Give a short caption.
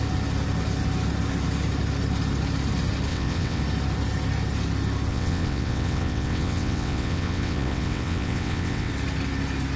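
Small engine of a slope monorail running steadily as the car travels along its rail, with a constant low drone and no change in speed.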